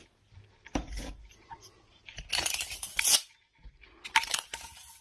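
Steel bricklaying trowel knocking and scraping on firebrick and mortar: a sharp knock about half a second in, a scrape lasting under a second near the middle, and another knock near the end.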